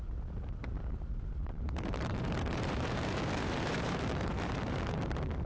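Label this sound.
wind noise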